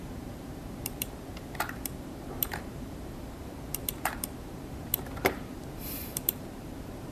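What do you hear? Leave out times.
Scattered, irregular clicks of a computer mouse and keyboard, often in quick pairs, over a faint steady low hum.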